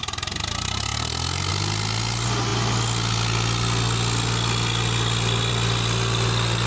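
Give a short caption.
Swaraj 855 FE tractor's three-cylinder diesel engine working under load in deep mud.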